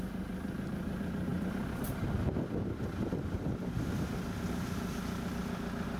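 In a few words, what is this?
vehicle engine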